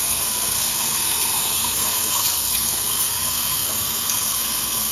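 Water running steadily from a garden hose, filling containers of soaking seeds.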